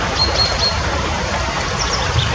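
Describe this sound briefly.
River water running steadily over rippling shallows.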